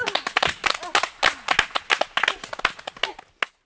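Rapid, irregular hand claps, several a second, as a few people clap, with faint voices under them. The clapping breaks off into silence shortly before the end.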